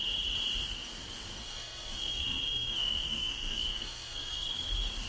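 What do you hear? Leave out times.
Crickets chirping.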